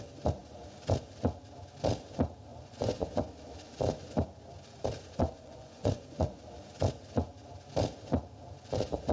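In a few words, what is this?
heartbeat pulse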